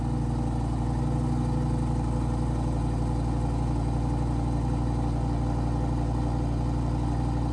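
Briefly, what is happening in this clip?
2018 Lamborghini Huracán Performante's 5.2-litre V10 cold-starting: it fires and flares loudly, the loudest moment.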